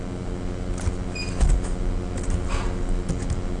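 A steady hum made up of several low, even tones, with a few faint clicks about a second in.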